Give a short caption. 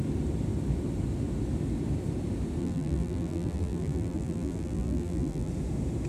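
Steady low rumble of jet engines and rushing air heard inside an airliner cabin in flight.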